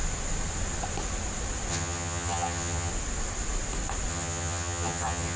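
Scattered computer mouse clicks, short and sharp at irregular intervals, as mesh parts are selected in a 3D modelling program, over a faint steady high whine and low hum.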